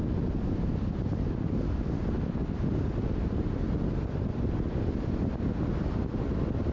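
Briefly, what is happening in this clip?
Wind buffeting the microphone: a loud, steady low rumble with no breaks.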